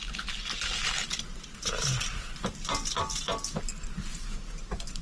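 White grain slides off a steel plate into a large pot of steaming milky liquid over a wood fire, with a soft rustling hiss. About three seconds in comes a quick run of sharp metal taps as the plate knocks on the pot.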